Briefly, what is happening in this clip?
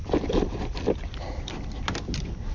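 Irregular clicks, knocks and clatter of gear and plastic tackle boxes being rummaged through inside an aluminum rowboat.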